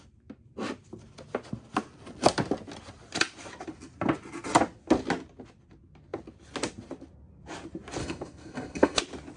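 Benchmade Claymore knife blade cutting through a thin plastic milk jug, the plastic crackling and snapping in quick, irregular clicks, with a short pause about five and a half seconds in.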